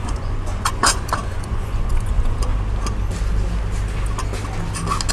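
A handful of light clicks and taps of chopsticks and a spoon against a bowl, the sharpest a little over half a second in, over a steady low hum.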